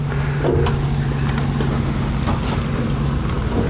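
Footsteps and handling knocks as a removed plastic RV toilet is carried out of a doorway and onto gravel. A steady low hum runs underneath and stops about three and a half seconds in.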